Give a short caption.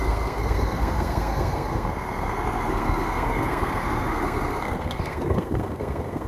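Heavy diesel dump truck, loaded with rock, driving over dirt.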